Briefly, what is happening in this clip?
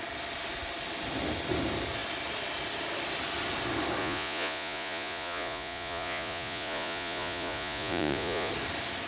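Pressure washer running, its lance jet hissing steadily as it rinses snow foam off a car's paintwork, with the machine's motor running under the spray.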